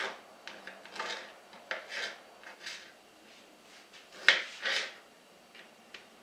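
Kitchen knife cutting cherry tomatoes on a plastic cutting board: irregular short cutting strokes and taps, the two loudest about four seconds in.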